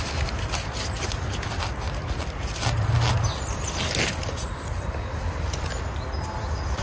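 Light rustling and scattered small crackles of dry leaf litter and a gloved hand handling mushrooms on a fallen log, over a steady low rumble, with a soft thump about two and a half seconds in.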